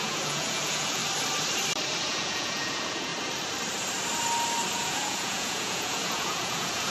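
Steady rushing hiss of water falling from an indoor fountain, an even, unbroken wash of noise.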